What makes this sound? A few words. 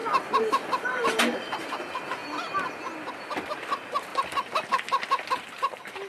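chicken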